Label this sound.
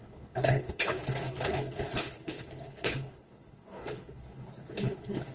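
wok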